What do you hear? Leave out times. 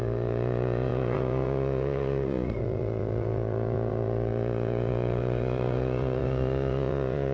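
Motorcycle engine breathing through a freshly fitted Pro Liner aftermarket muffler under way.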